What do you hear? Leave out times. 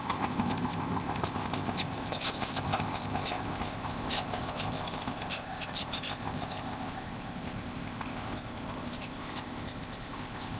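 Diesel engine of a miniature bulldozer or dump truck running steadily.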